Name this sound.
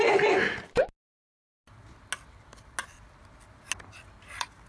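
spoon and bowl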